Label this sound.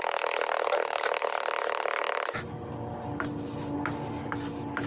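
sand scraping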